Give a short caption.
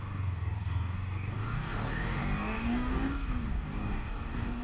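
Kawasaki Ninja 300 parallel-twin engine pulling away from a stop.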